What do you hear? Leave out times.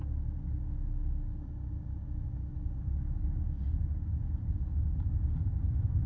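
Porsche 911 GT3's flat-six engine heard from inside the cabin, running at low revs as the car pulls away slowly in first gear.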